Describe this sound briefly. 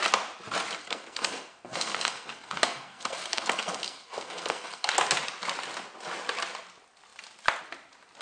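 Cofra thermo boots trampling a cardboard box full of broken model train house pieces, which crunch and crackle continuously under repeated stomps.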